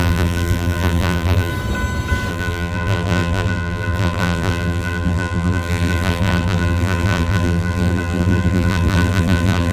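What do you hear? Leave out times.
Union Pacific freight cars rolling past, their steel wheels clattering in rapid clicks over the railroad diamond crossing above a steady deep rumble. A steady high-pitched ringing tone sounds underneath.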